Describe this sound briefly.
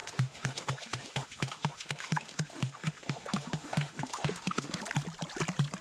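Pool water splashing and sloshing against a camera at the waterline as three-week-old puppies paddle.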